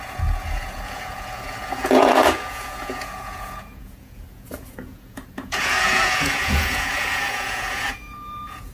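Lego Boost motors whirring as the robotic arm moves, with a faint steady whine at first. A brief loud burst comes about two seconds in, and a steadier motor run lasts about two and a half seconds past the middle. Small clicks of keyboard keys fall between the moves.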